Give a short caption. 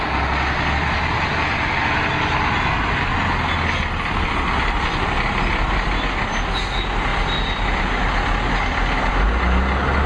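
Peterbilt 320 garbage truck with a Heil 5000 rear-loader body: first a steady high whine from the packer's hydraulics.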